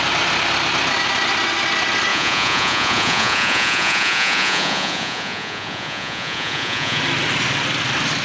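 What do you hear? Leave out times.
Massey Ferguson 385 tractor's four-cylinder diesel engine running steadily.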